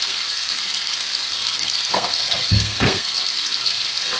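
Steady crackly hiss, with a couple of dull knocks a little past halfway.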